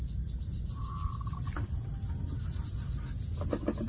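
Steady low outdoor rumble, with a short high note about a second in. Near the end come a few clicks and rattles as a net fish trap is handled at the water's edge.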